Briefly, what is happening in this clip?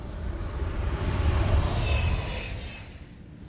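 Electric passenger train passing at speed on the rails.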